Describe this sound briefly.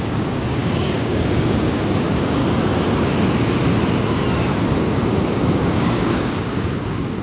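Ocean surf breaking on a sandy beach: a continuous wash of water that swells and eases as successive waves come in.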